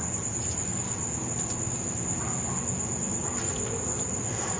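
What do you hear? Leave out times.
A cricket trilling steadily and high-pitched without a break.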